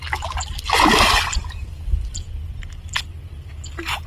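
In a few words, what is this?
water splash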